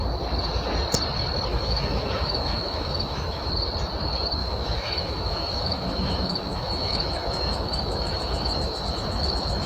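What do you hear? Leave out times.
Crickets chirping in a steady high trill, over a faint low rumble from the receding train.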